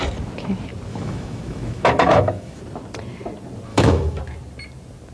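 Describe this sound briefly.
Knocks and clatter as a glass batter bowl is set back inside a microwave oven and the door shut.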